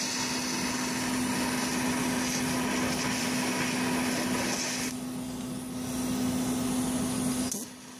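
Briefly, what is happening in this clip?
A steady hum.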